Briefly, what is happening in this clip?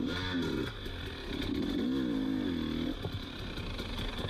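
Dirt bike engine revving up and down in quick throttle bursts over rocky ground.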